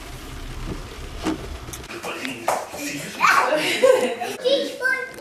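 Low road rumble inside a car's cabin while driving in the rain, with a few sharp ticks, cut off abruptly about two seconds in. Then a young child's voice in a small room.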